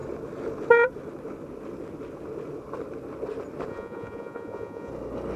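Motorcycle on the move: steady engine and road noise, with one short horn beep about a second in.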